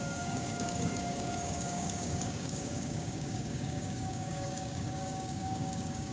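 Heavy rain and strong wind in a thunderstorm, with the steady tone of an outdoor tornado warning siren sounding behind them.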